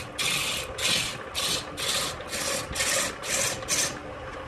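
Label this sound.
wood lathe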